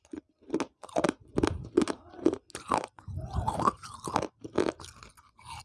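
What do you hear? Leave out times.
Close-miked crunching and chewing of crunchy food: a fast, uneven run of crisp crunches with now and then a heavier bite.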